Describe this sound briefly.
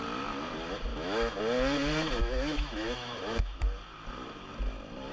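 Dirt bike engine revving up and down over and over as it is ridden along a rough trail, with scattered knocks and clatter from the bike over the uneven ground.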